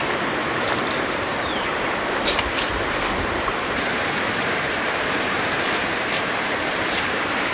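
Steady rushing of flowing water, with a few small clicks and knocks now and then.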